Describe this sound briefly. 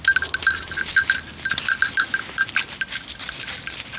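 Small bell on a running goat clinking rapidly and irregularly.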